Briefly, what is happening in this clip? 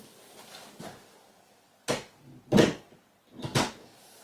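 Someone moving about a small room, handling things: soft rustling and about five sharp knocks and clunks, like a drawer or cupboard being shut.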